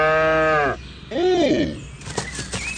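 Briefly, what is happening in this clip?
A cow mooing.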